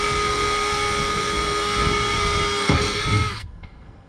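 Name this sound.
power drill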